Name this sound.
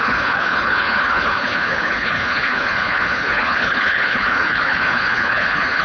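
street traffic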